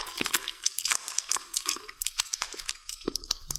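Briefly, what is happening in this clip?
A kitten chewing and tearing at a raw salmon fillet, close up: a dense run of quick, crackling bite and chew clicks.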